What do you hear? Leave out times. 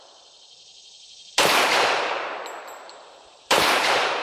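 Ruger SR1911 pistol in .45 ACP firing a ten-round magazine.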